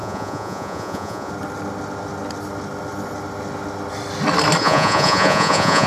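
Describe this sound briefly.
Myford lathe running with its gear train whirring while taking a hand-fed facing cut on a model locomotive cylinder block.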